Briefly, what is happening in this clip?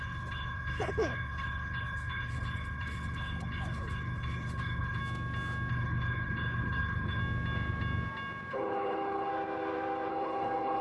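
Grade-crossing bell ringing while a CSX GE ES44DC diesel locomotive rumbles closer.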